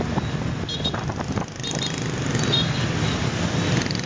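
Busy street traffic: many motorbike and car engines running close around, with a few short high beeps about a second in and again near the middle.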